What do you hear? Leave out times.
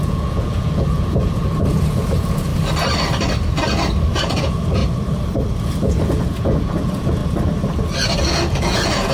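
Running noise heard from inside the cabin of a moving passenger vehicle: a steady low rumble with frequent rattles and clicks and a faint steady whine.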